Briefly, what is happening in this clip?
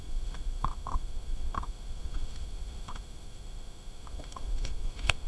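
Wind rumbling on the microphone.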